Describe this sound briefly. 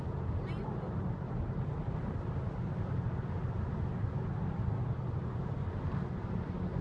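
Steady road and engine noise inside a Mazda's cabin while cruising at freeway speed, mostly a low rumble with a lighter hiss above it.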